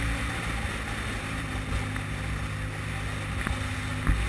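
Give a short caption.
Motorcycle engine running under way, its pitch sliding down and back up several times with throttle and gear changes, over a steady hiss of wind and tyres on wet tarmac.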